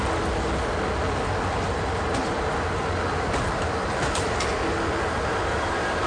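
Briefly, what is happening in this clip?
Passenger train running as it pulls out of a station, heard from an open window.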